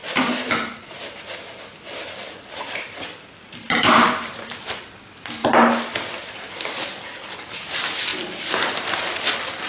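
Crepe paper and a paper cone being handled and shifted on a table: irregular rustling and crinkling, loudest a little over three and a half seconds in.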